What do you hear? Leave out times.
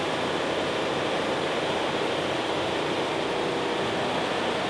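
Steady rush of air from an electric fan set on a drag car's engine, cooling it down after a run.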